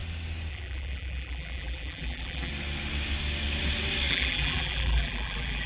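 PistenBully 400 Winch snowcat running: diesel engine hum and track noise growing louder as the machine crawls past close by.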